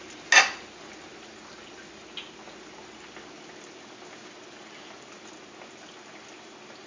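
A spoon clinks once against the sauté pan about half a second in as sauce is scooped up to taste. Otherwise only a faint steady hum.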